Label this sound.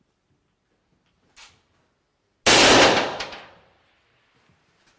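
rifle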